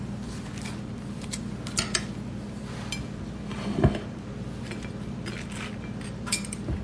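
Cutlery clinking against a plate: a few light, scattered clicks and one duller knock about three and a half seconds in, over a steady low hum.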